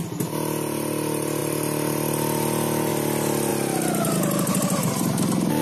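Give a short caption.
Motorcycle engine running as the riders pull away.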